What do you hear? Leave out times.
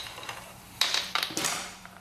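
A 520 O-ring motorcycle drive chain being handled around a rear sprocket, its metal links clinking in irregular clicks.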